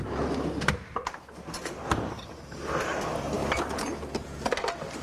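Kitchen rummaging: scattered clicks and knocks of items being handled in a refrigerator, with rustling, then a kitchen drawer pulled open.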